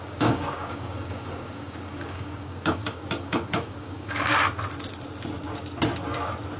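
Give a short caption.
Oil sizzling in a pan as nimki fry, while a wire-mesh skimmer is swept through the oil to lift them out.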